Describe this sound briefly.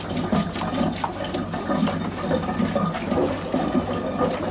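Water running and splashing in a basin, with small wet splashes and rubbing as hands work shampoo lather into a poodle's wet, curly coat.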